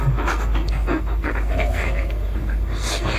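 A Samoyed panting faintly with its mouth open.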